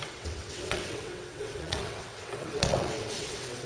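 Hands and bodies striking tatami mats during an aikido pin: three sharp slaps about a second apart, the last with a heavier thud.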